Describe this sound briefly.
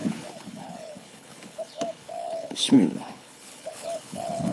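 Spotted doves (tekukur) cooing over and over, short soft notes in repeated phrases.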